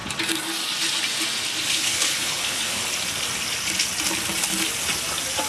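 Sliced onions hitting hot oil in a large aluminium cooking pot, a steady hiss with crackling that starts just after the first handful goes in.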